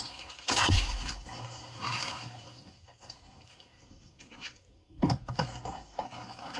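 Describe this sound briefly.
Ice water sloshing and splashing in a chest freezer as blocks of ice are handled and broken up by hand, with irregular sharp knocks of ice and hammer against ice and the freezer's sides.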